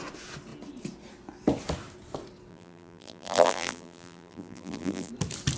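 Shrink-wrap plastic on sealed trading card boxes being handled and torn: a few scattered crackles and knocks, the loudest a little past halfway, then plastic crinkling thickening near the end as the wrap comes off.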